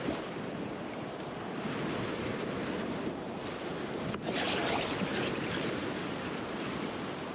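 Whitewater rapids rushing steadily around a kayak, with a louder splash about four and a half seconds in.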